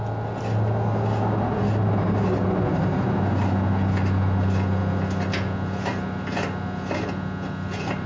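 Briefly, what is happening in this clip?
Metallic clicks and clinks as a brass fuel valve is unscrewed by hand and lifted out of a Coleman stove's fuel tank clamped in a vise, with some rubbing early on, over a steady electrical hum.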